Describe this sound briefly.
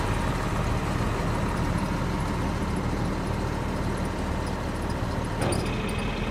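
An engine running steadily at an even speed.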